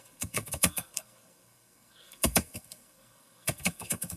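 Typing on a computer keyboard: three short runs of keystrokes with brief pauses between them.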